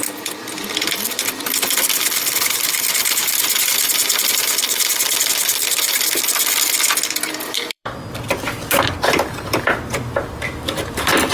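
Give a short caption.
Socket ratchet clicking on 8 mm bolts.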